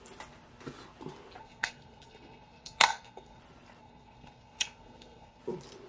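Steamed blue crab shell cracking and snapping as it is pulled apart by hand: a few sharp cracks, the loudest a little past halfway, with softer picking sounds between.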